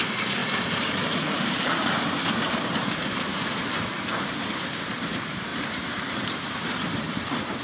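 Flash-flood debris flow of mud, rocks and branches rushing down a riverbed: a loud, steady rumbling rush with a few faint knocks in it.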